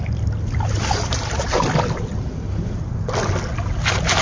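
Stream water splashing and churning as a perforated metal sand scoop is pushed through a shallow streambed. It gets louder and choppier over the last second or so.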